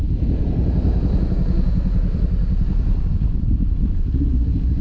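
Sport motorcycle running steadily at moderate road speed, its engine drone mixed with a low, even rumble of wind and road noise.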